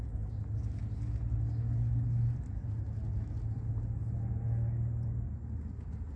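A low, steady engine hum, swelling through the middle and easing off near the end.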